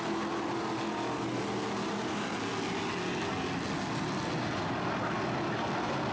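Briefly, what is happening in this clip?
A pack of street stock race cars running at racing speed, several engines sounding at once, their pitch rising and falling as the cars go through the turns. The sound is loud and continuous.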